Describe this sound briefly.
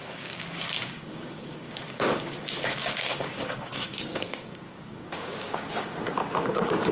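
Cardboard and bubble-wrap packaging crinkling and rustling as a vinyl LP is unwrapped.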